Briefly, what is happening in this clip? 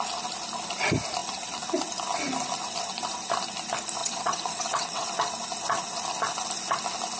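Tap water running steadily into a sink.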